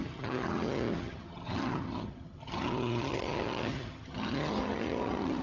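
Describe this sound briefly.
Formula Offroad buggy's engine revving hard in repeated surges, its pitch rising and falling again and again as the buggy claws up a steep dirt bank with its wheels spinning.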